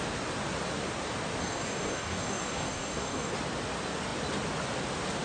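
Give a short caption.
The flooded Oria river rushing in spate, a steady even wash of churning floodwater.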